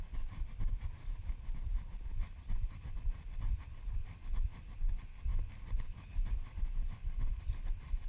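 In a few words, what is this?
thumps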